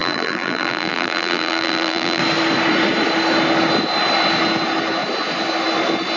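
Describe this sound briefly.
Jet airliner engines running, a steady rush with a constant high-pitched whine and a lower hum.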